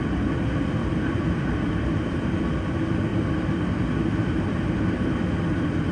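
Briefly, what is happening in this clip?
Steady cabin noise inside a Boeing 737 MAX 9 during its climb after takeoff: the CFM LEAP-1B engines' deep hum and rushing airflow, with a few faint steady tones above it.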